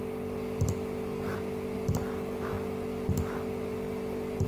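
Computer mouse clicking, four single clicks about a second and a half apart, selecting edges in CAD software, over a steady low hum.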